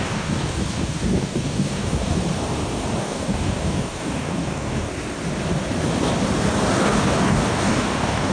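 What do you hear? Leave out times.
Ocean surf breaking and foaming up the beach.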